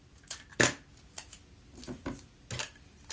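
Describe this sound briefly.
Scotch tape being pulled and torn off into pieces: a run of about ten sharp snaps and clicks at irregular intervals.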